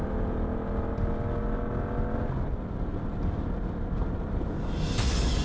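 Yamaha motorcycle engine running under way, its pitch rising slightly as it pulls for about two and a half seconds before the throttle eases off, over a heavy low rumble. A single sharp crack about four and a half seconds in.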